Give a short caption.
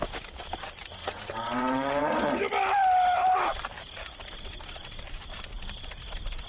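Cows mooing.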